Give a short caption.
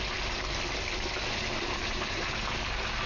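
Pork neck frying in hot oil, a steady sizzle.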